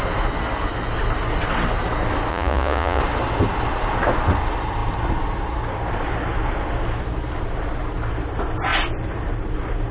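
A steady low rumble, with a short, higher rustle about eight and a half seconds in.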